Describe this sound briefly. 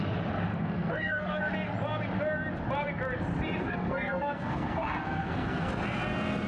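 Race car engines running together as a pack of cars laps an oval track, with indistinct talk over them.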